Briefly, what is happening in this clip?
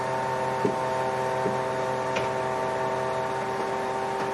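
Truck-mounted hydraulic loader crane working as it lifts a concrete septic tank: the truck engine and hydraulic pump run with a steady whine.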